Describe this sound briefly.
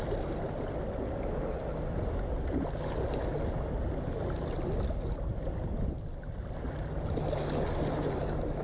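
Sea waves washing and sloshing against concrete tetrapods, with wind buffeting the microphone.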